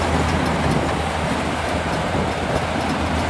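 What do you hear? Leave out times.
Tracked rice combine harvester working in the field: its diesel engine running steadily under the clatter of the cutting and threshing works.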